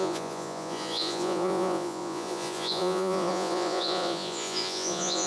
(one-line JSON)
{"title": "Llanrug, Gwynedd, UK - Bumble Bees", "date": "2016-06-14 09:40:00", "description": "Bumble Bees feeding on a yellow flowered shrub, recorded on a Sony M10 with inbuilt mics.", "latitude": "53.14", "longitude": "-4.17", "altitude": "147", "timezone": "Europe/London"}